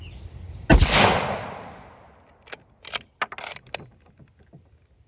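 A single shot from a sporterized Lee-Enfield No. 1 Mk III rifle in .303 British about half a second in, its report ringing out and dying away over about a second. Then a quick series of metallic clicks and clacks as the bolt is worked to eject the spent case and chamber the next round.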